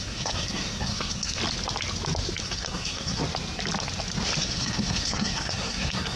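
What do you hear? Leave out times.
Light rustling and scattered small clicks as a baby long-tailed macaque handles and chews leaves from a vine.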